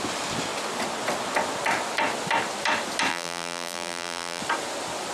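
Ratchet wrench with a T55 Torx bit clicking on a brake caliper bolt. It gives a run of about eight sharp clicks, roughly three a second, then two faint ones.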